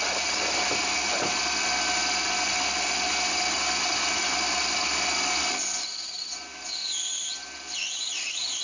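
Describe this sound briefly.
Chinese mini lathe running with a steady motor and gear whine.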